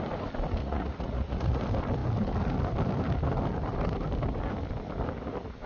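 Strong wind buffeting the microphone: a loud, gusty rumble with no break.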